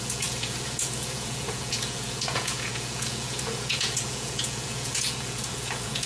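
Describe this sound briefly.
Bacon frying in a pan, with scattered sharp pops of spitting grease over a steady low hum.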